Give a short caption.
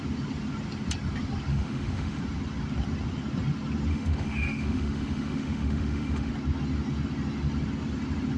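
Car engine and tyres on wet pavement, heard from inside the cabin while driving.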